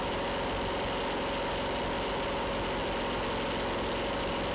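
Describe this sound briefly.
Motorcycle engine running at a steady cruising speed under heavy wind rush on the microphone, its drone holding one pitch throughout.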